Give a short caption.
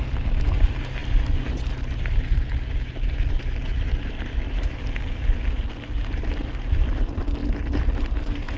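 Mountain bike riding along a dirt and gravel trail: the tyres crunch over the ground and the bike rattles and clicks over small bumps, under steady low wind rumble on the microphone.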